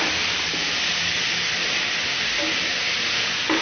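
Chopped garlic and onion frying in oil in an aluminium pot around a browned beef shank, a steady sizzle, while a wooden spoon stirs them.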